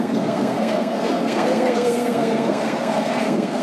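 WAP-4 electric locomotive moving slowly along a station track, giving a steady rumble of running noise. Voices can be heard in the background.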